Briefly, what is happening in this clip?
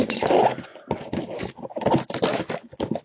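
Handling of a cardboard trading-card box and its cellophane-wrapped packs: irregular rustling, scraping and knocking.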